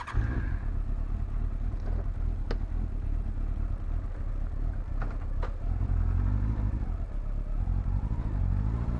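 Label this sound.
motorcycle engine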